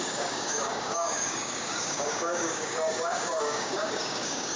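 Several 12T Mudboss RC dirt modified cars, run on 12-turn brushed electric motors, racing on a dirt oval: a high motor whine that rises and falls with the throttle over a steady hiss, with faint voices in the background.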